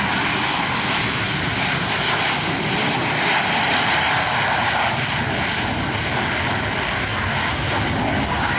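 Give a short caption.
A Blue Angels F/A-18 Hornet's twin General Electric F404 turbofan engines at takeoff power.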